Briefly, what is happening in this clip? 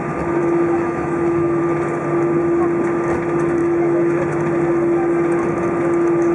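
Inside the cabin of an Airbus A320 taxiing after landing: the steady hum of the jet engines at idle, with a constant whine over the cabin noise.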